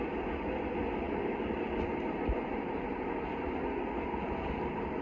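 Wind buffeting the microphone in gusts over a steady hum of city traffic, with a single click about two seconds in.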